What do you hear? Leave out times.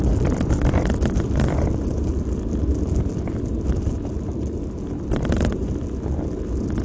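Steady low wind rumble on the microphone of a camera riding along on a bicycle, mixed with the noise of tyres on tarmac. A few sharp knocks come from bumps in the road surface.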